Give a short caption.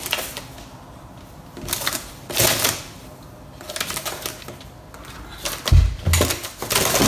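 Eurasian magpie trapped indoors, flapping and scrabbling against a window pane and frame: a rapid clatter of wings, claws and beak on the glass.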